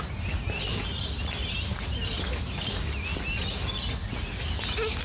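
Small birds chirping and twittering, many short overlapping calls, over a low steady rumble of outdoor background noise.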